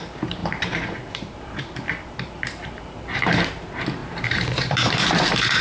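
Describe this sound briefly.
Irregular clicks, knocks and scraping of hard plastic RC crawler parts as a tight plastic suspension link end is worked and pushed into its mount on the chassis.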